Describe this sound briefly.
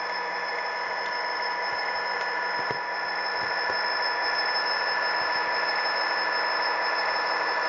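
HO-scale model freight train running past, a steady motor whine over the rolling noise of its wheels on the track.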